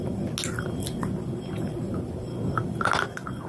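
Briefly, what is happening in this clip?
Bites and chewing on a slate bar, the baked clay of slate pencils: sharp crunching cracks as pieces snap off between the teeth.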